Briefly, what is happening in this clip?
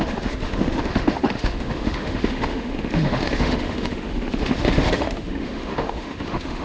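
YT Capra mountain bike descending a dirt trail: knobby tyres on dirt and the bike rattling and clattering over bumps in quick irregular knocks, with a low rumble of wind on the microphone.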